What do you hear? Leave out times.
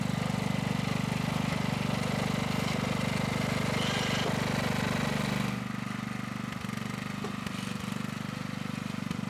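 Craftsman riding lawn tractor's engine running steadily while it pushes a front plow blade.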